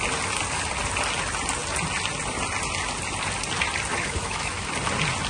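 Light rain falling on a concrete courtyard: big, scattered drops over a steady hiss.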